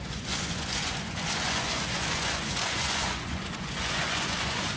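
Black plastic bag rustling and crinkling as it is picked up and handled, in irregular swells.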